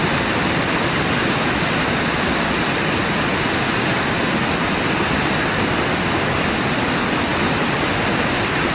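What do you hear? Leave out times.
Brooks River's shallow water rushing steadily over the riffles, an even unbroken rush.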